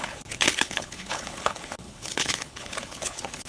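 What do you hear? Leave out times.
Hands crushing and breaking soft blocks of dyed gym chalk: dry, crumbly crunches in irregular bursts, with powdery crackling between them.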